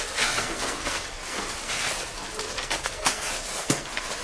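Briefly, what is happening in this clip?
Plastic bags crinkling and rustling with irregular crackles as salt is packed into them by hand.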